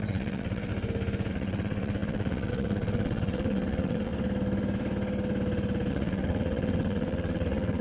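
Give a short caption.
Patpat, a two-wheel tractor pulling a trailer, with its single-cylinder diesel engine running steadily as it travels along a dirt track.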